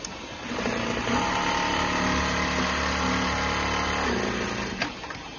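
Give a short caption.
Automatic pocket-setter sewing machine stitching a pocket onto denim.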